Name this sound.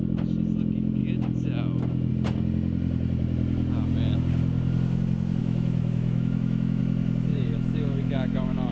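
car engine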